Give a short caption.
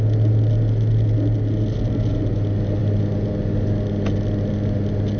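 Track car's engine heard from inside its stripped-out cabin as the car pulls away.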